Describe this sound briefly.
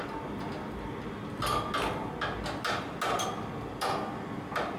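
A metal cage key hanging on a chain clinking against the wire bars of a pet cage as a cat bats and bites at it: irregular sharp clinks, often several in quick succession.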